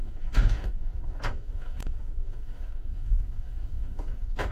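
Steady low hum of the ferry's machinery in a small cabin, with a few sharp clicks and knocks as a hand handles a wall-mounted wire-net basket and a metal grab handle: three in the first two seconds and one more near the end.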